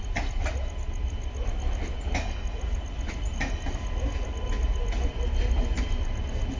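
Indian Railways passenger coaches of a slow-moving shunting train rolling past, their wheels clicking irregularly over rail joints, over a steady low rumble.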